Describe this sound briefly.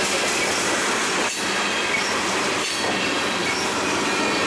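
Tank cars of a freight train rolling past close by on a curve.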